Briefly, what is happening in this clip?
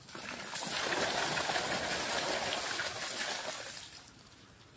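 Water poured from a pot splashing into a muddy pool of water.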